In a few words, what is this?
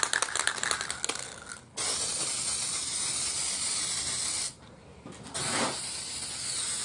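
spray can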